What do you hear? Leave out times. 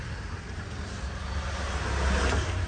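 Steady road traffic from the street outside, with vehicles passing and swelling louder now and then, mixed with scattered knocks and scrapes of someone climbing down a ladder from a loft.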